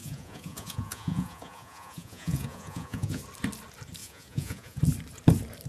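Dog licking and gnawing at a frozen block of ice, with irregular low knocks and short clicks from its mouth and teeth on the ice. The loudest knocks come near the end.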